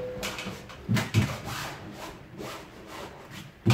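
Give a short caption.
Self-adhesive wallpaper and its backing paper rustling and crackling as the paper is pressed and smoothed onto a ceiling.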